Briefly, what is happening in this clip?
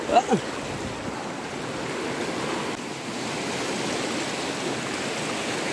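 A fast, muddy river rushing over and around rocks: a steady, even rush of water.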